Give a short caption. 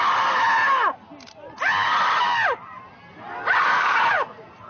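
A person screaming over and over.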